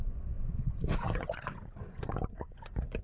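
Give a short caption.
Water heard through a snorkeler's camera, mostly underwater: a muffled rush and gurgle with scattered sharp clicks.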